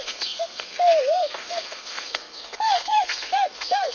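A toddler's voice close by: a string of short, high-pitched, rising-and-falling squeals and babbles, pausing for about a second midway. There are small clicks mixed in.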